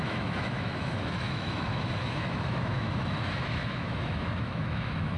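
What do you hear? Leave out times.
Twin turbofan engines of a Boeing 767 freighter spooling up to takeoff thrust.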